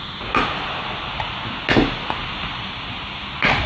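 Plastic snap-on back cover of a Blu Diva 2 feature phone being prised off by hand, its retaining clips releasing with a few sharp clicks spread over the few seconds, the last near the end the loudest.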